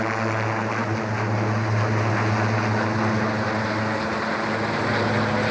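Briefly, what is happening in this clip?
Large four-bladed turbine helicopter passing overhead, its rotor and engines making a steady, loud drone.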